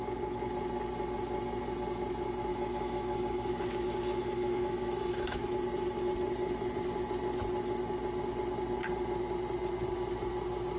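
KitchenAid stand mixer running on low speed, mixing cheesecake filling: a steady motor hum. Two short clicks come about five seconds in and about eight and a half seconds in.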